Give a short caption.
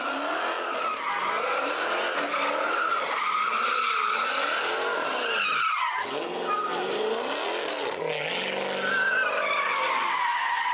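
Dodge Charger drifting in donuts: tyres squealing with a wavering pitch while the engine revs up and down over and over.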